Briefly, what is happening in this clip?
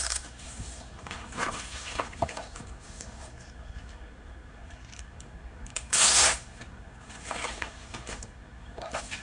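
A thin book page being handled and trimmed against a clear acrylic ruler on a cutting mat.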